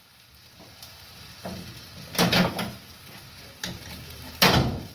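Egg omelette sizzling in a frying pan on a gas burner while the pan is shaken and a spatula scrapes under it, giving several short scrapes and knocks over the steady sizzle, the loudest near the end.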